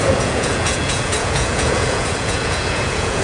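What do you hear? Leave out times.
Double-stack intermodal freight cars rolling past, a steady rumble of steel wheels on rail.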